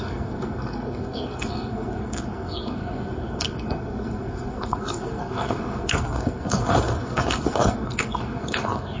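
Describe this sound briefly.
A person chewing fries close to the microphone: faint crunches and wet mouth clicks.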